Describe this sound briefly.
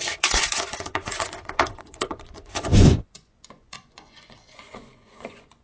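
LEGO Technic bricks and plates clicking and clacking as they are handled and snapped together.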